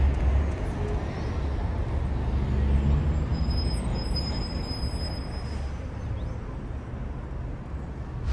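Steady low rumble of street traffic or an idling vehicle, with a thin high squeal for a couple of seconds in the middle.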